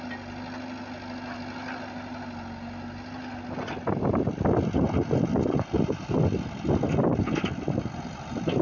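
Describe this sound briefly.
Komatsu PC78UU mini excavator's diesel engine running with a steady drone, with scattered light clanks as it works the dirt.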